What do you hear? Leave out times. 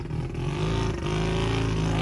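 Van engine running steadily at a raised idle.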